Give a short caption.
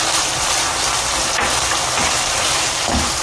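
Pork, onion and green bell pepper strips sizzling as they are stir-fried in a nonstick wok, a steady frying hiss.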